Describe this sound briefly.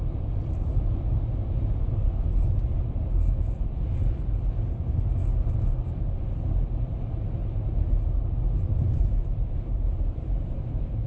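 Steady low rumble of a car's road and engine noise heard inside the cabin while driving at highway speed.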